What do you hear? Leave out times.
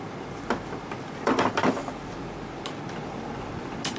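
Handling noises from cutting and taping: scissors snipping and clear adhesive tape being pulled off its roll and pressed down. They come as a handful of sharp clicks and short rasps at irregular intervals, over a steady faint hiss.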